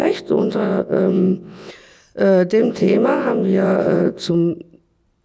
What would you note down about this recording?
we are joining Slavi as she enters the office of Maresa Feldmann in the city hall of Dortmund. Maresa Feldmann represents a city office which promotes parity for women. She introduces herself and discusses with Slavi the importance and responsibilities of her job... "women had to asked their husband if they wanted to take up a job... it's all not so long ago...", the recording was produced during a three weeks media training for women in a series of events at African Tide during the annual celebration of International Women’s Day.